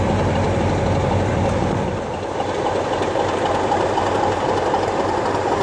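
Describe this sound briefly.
Class 37 diesel locomotive's English Electric V12 engine running steadily.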